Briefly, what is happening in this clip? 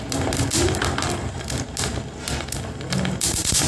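Scattered light clicks and crackles from a pot of mung dal and water on the stove as salt is spooned in.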